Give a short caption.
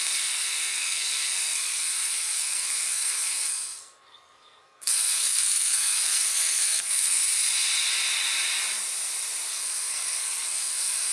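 Cut50 pilot-arc plasma cutter's P80 torch hissing steadily as it cuts 2.5 mm aluminium sheet.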